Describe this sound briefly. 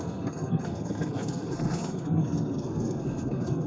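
Airbus A320 jet engines at takeoff thrust, heard from inside the cabin over the wing.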